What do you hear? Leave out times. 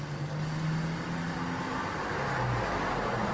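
Motor traffic passing close by: engines rise and fade over a steady background hiss, and one engine climbs in pitch as it speeds up late on. A few sharp clicks cut through now and then.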